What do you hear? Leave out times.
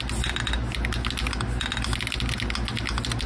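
Typing on an Akko Alice Plus mechanical keyboard with lubed Akko Wine Red linear switches, a polycarbonate plate, full foam and ASA-profile keycaps: a dense, steady run of keystroke clacks.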